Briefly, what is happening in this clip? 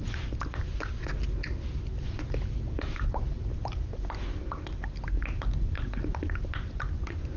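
Close-miked mouth sounds: the wet lip smacks and tongue clicks of words mouthed without voice, an irregular stream of soft clicks.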